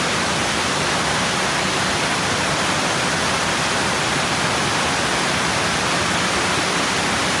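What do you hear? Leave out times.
Arethusa Falls, running full after heavy rain, giving a loud, steady rush of falling water.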